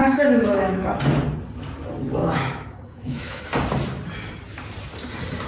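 A cricket trilling steadily on a single high pitch without a break.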